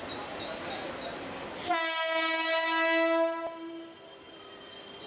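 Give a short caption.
Mumbai AC local electric multiple unit departing.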